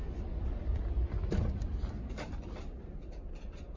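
Low rumble of a handheld phone camera being carried, with two short knocks about a second and a half and two and a half seconds in as a pair of swinging double doors is pushed open.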